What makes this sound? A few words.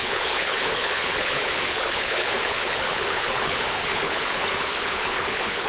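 running water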